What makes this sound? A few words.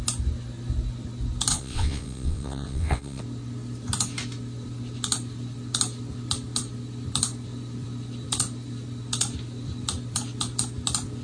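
computer mouse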